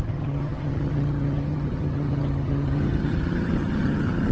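Harley-Davidson V-twin engine running under load with wind rush, its pitch rising over the last second or two as the bike accelerates, then breaking off at the end.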